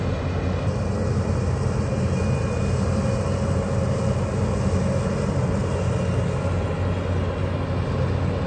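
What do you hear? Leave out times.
Hyundai crawler excavator's diesel engine running steadily as the machine works.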